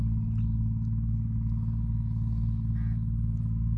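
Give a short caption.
A steady, low engine drone that holds constant throughout, with a few brief scrapes and rustles over it.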